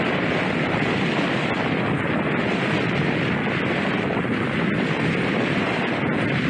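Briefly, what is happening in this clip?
Steady, loud rush of wind buffeting an action camera's microphone while a snowboard slides over packed snow during a downhill run.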